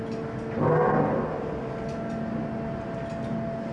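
Heavy hydraulic forging press and forge-shop machinery humming steadily, with a brief louder surge about a second in as the press works the red-hot crankshaft forging.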